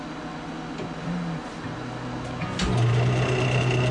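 A wood lathe's motor starts up, just after a click, about three seconds in. It then runs with a steady hum and a thin high whine as it spins a cherry bowl blank.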